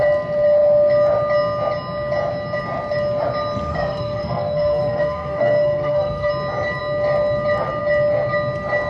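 O-gauge model passenger train of Southern Pacific Daylight cars rolling past on the track, with a steady high whine and a regular clicking as the wheels run on. Right at the end a louder rushing noise comes in.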